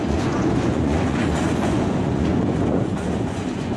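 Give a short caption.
Empty autorack freight cars rolling steadily past, a continuous rumble of rail wheels with a running clickety-clack of wheel clicks.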